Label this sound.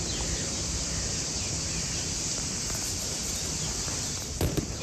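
goose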